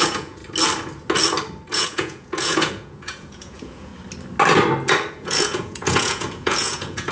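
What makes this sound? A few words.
ratchet wrench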